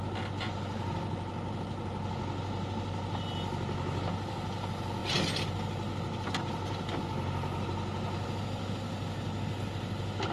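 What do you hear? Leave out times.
Diesel engines of a JCB 3DX backhoe loader and a farm tractor running steadily while the backhoe digs soil.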